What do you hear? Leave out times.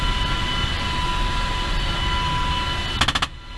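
Bursts of machine-gun fire over the steady turbine whine and rotor noise inside a UH-60 Black Hawk's cabin.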